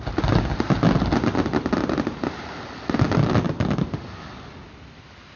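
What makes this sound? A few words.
fireworks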